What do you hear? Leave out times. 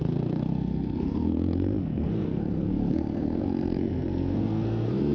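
Motorcycle engine under way, its pitch climbing and dropping several times as it accelerates and eases off.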